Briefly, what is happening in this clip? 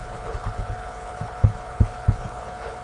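A steady electrical hum made of a few high tones, with irregular dull low thumps over it.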